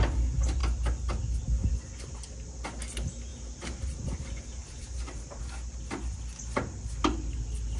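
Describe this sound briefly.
Scattered light metallic clicks and scrapes of a bolt being worked by hand into a van's lower shock absorber mount, the bolt refusing to start in its threads.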